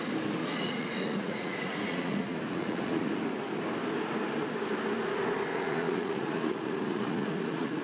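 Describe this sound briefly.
East Midlands Trains Class 222 Meridian diesel multiple unit pulling out past the platform.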